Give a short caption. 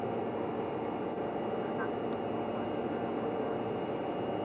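Steady machinery hum and hiss with a constant high-pitched whine from the underwater survey vehicle carrying the camera.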